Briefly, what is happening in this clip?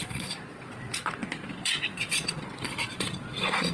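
Hammer tapping a nail against the rivets of a washing machine spin-dryer motor's pressed-steel end casing to knock them out: a series of irregular, sharp metallic taps and clinks.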